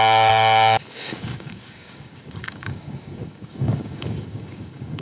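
A loud, harsh one-second buzzer tone that cuts off abruptly, then rustling, knocking and handling noise as the fallen camera is picked up off the grass.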